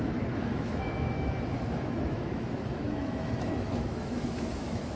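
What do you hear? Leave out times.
Shinkansen bullet train moving off along the platform close by: a steady rushing run of the cars going past, with a few brief thin whines.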